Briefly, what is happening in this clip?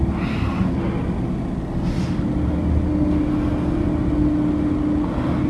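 Schindler elevator car travelling downward: a steady low rumble and hum of the ride heard from inside the car, with occasional light clicks and knocks.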